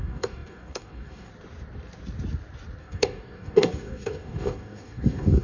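Scattered sharp clicks and knocks of hands and tools working at hoses and a plastic fitting on a truck engine, over a low uneven rumble that grows louder near the end.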